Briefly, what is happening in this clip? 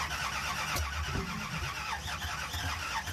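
Drag car's engine being cranked over by its starter motor: a steady whirring chatter that does not catch and run.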